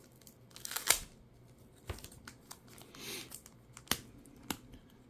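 Plastic card sleeve crinkling and green tape being peeled off it, in faint, scattered short rustles and clicks, the sharpest about a second in and again about four seconds in.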